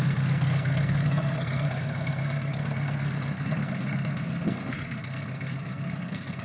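A 1960 Morris Minor pickup's engine running as the truck drives off, growing gradually quieter as it pulls away.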